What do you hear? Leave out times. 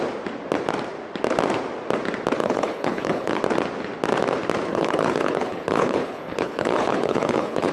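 Fireworks display.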